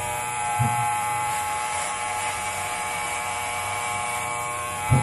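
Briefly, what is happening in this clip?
Electric hair clippers buzzing steadily while cutting a wig's hair.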